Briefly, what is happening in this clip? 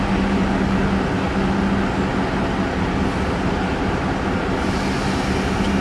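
Railroad crossing warning bells ringing steadily while the gates are down, over a constant low hum.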